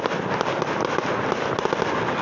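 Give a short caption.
Fireworks going off: a dense, continuous crackle with frequent sharp bangs of shells bursting overhead.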